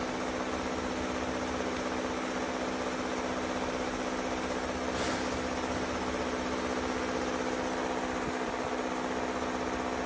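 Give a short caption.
Steady electric machinery hum made of several even tones, running throughout.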